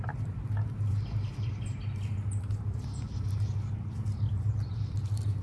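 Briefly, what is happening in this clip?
Woodland ambience.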